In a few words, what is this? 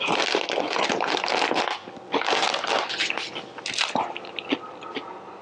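chip bag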